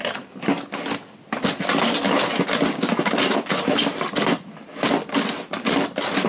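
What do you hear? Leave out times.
Rock 'Em Sock 'Em Robots plastic boxing toy clattering as the robots are punched furiously.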